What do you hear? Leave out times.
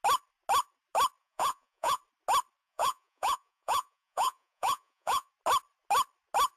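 White-breasted waterhen (ruak-ruak) calling.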